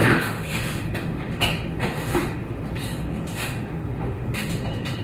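Mostly quiet room tone with a few faint, scattered clicks and knocks.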